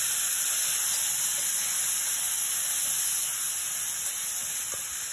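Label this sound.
frying food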